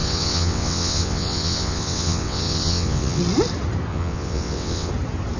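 Insects chirping in steady pulses, a little under two a second, which stop a little past halfway; one short rising squeak near the middle.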